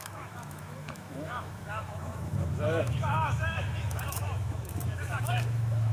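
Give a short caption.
Footballers' voices calling out across an outdoor pitch.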